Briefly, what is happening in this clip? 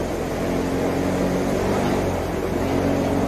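Airboat engine and propeller running steadily.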